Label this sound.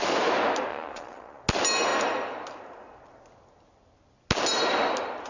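pistol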